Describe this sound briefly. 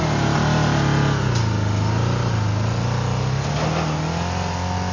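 Suzuki GSF400 inline-four motorcycle engine in a Kawasaki Mule utility vehicle, revving up and falling back several times as it is driven.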